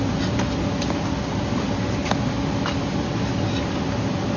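Bricks being stacked onto a toy wheel loader: a handful of sharp clicks of brick set on brick, over a steady low hum.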